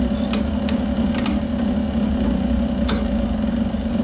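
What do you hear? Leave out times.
Cobra Class 3 industrial leather sewing machine stitching slowly through thick vegetable-tanned leather: its servo motor hums steadily.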